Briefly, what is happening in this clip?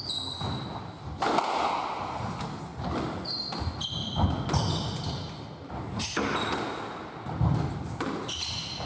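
Squash rally: the ball is struck by rackets and cracks off the walls many times, while the players' court shoes squeak in short high chirps on the wooden floor.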